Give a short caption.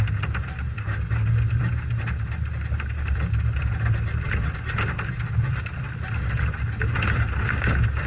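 A 1998 Toyota 4Runner driving slowly over a dirt track, heard from a roof-mounted camera: a steady low engine and wind rumble, with a few short knocks.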